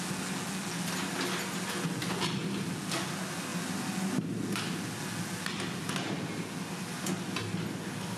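High-reach demolition excavator running steadily while its demolition jaws crunch and tear at a steel-and-concrete silo. Irregular cracks and metal clanks sit over the engine hum, with one sharper crack around the middle.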